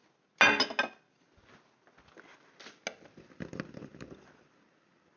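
A wooden spoon stirring and scraping in a clay tajine, with scattered light knocks. The loudest sound is one short clink with a brief ring, about half a second in.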